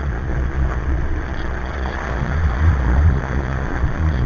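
Wind rumbling on the microphone over water rushing along the hull of a sportfishing boat under way, a steady, gusty noise.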